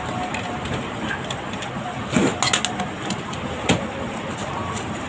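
Rubber bands snapping against a phone's frame and the phone being handled: a cluster of sharp snaps and taps about two seconds in and one more about three and a half seconds in, over a steady low background noise.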